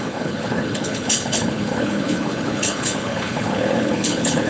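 Metal spatula clinking against a flat iron griddle in short, sharp, irregular strikes, over steady street-stall background noise.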